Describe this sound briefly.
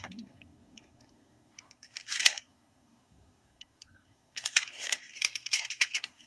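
Plastic toy train trucks being handled: scattered clusters of light clicks and rattles as the wagons, their wheels and hook couplings knock together in the hand.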